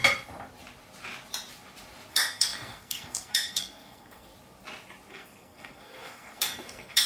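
Metal forks clinking and scraping against white ceramic bowls as salad is served and eaten: scattered short clinks in small irregular clusters, quiet in between.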